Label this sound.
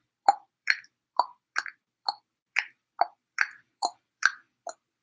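pops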